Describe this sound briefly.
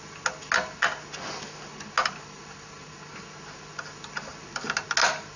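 Scattered light metallic clicks and taps of a small hand tool against the metal body and frame of a model electric locomotive, as parts are pushed and worked into place.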